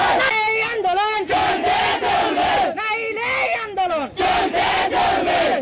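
A crowd of school students shouting protest slogans together, loud and in repeated phrases; the shouting cuts off suddenly at the end.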